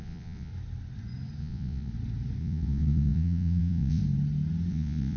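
A motorcycle engine running and growing louder over the last few seconds as it comes closer, its pitch wavering, over a steady rumble of street traffic.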